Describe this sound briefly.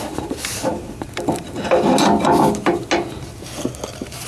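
Wrench working a jack bolt on a lathe's levelling foot, turned to raise one corner of the lathe.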